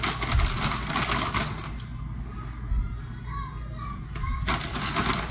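Plastic bag of shredded cheese crinkling as it is shaken and handled, in two spells of rapid rustling: one about two seconds long, then a shorter one near the end.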